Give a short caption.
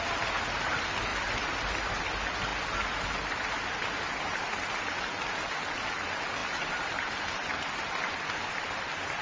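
Concert hall audience applauding steadily after a performance.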